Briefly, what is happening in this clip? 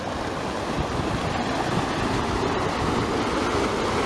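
Sea surf surging and breaking against a concrete seawall and wave-breaking blocks, a continuous loud rush of water.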